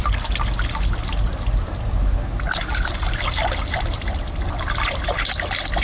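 Water splashing and dribbling as cupped hands scoop it from a shallow stream and let it run back, the splashes busiest from about two and a half seconds in, over a steady low rumble.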